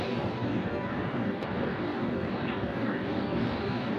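Steady, even drone of heavy diesel machinery running without let-up.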